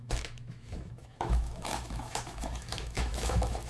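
Foil trading-card pack crinkling as it is picked up and handled, with scattered short crackles.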